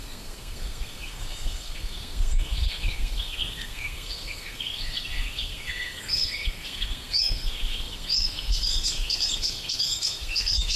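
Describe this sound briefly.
Songbirds singing and calling together, a dense, unbroken mix of chirps and quick rising whistles, with a low rumble now and then.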